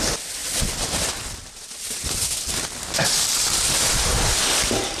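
Aluminium foil crinkling and crackling as it is torn and pulled off a body, loudest from about three seconds in.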